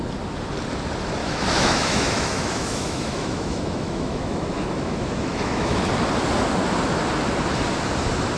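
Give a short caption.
Ocean surf breaking on a sandy beach, a steady rush of water that swells each time a wave breaks and washes up the sand, with wind buffeting the microphone.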